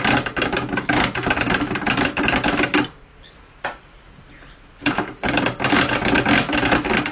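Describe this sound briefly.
Enerpat manual copper wire stripper being cranked while flat three-core household cable feeds through its flat cutter to slit the outer sheath.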